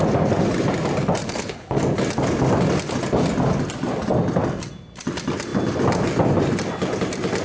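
Paintball markers firing rapid strings of shots, a dense rattle of pops and impacts that briefly lets up about two seconds in and again about five seconds in.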